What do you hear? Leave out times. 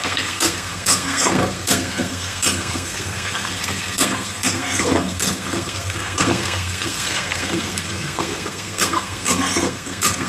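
Sliced onions frying in oil in a kadai with a steady sizzle.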